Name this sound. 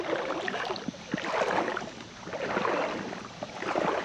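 wading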